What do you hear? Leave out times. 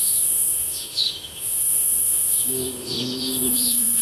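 Outdoor nature ambience.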